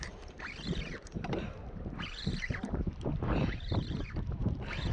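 Spinning reel being wound in against a hooked fish, with wind rumbling steadily on the microphone.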